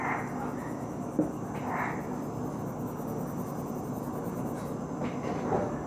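Fingertip rubbing over pencil shading on paper to blend it, a few soft brushing strokes over a steady low hum. One sharp click about one and a half seconds in.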